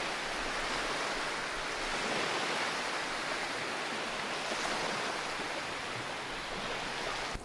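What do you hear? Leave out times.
Choppy water splashing around a kayak being paddled.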